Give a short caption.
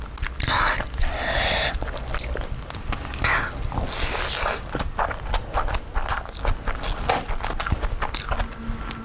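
Close-up chewing of big mouthfuls of chicken biryani eaten by hand: a dense run of wet mouth clicks, smacks and squelches.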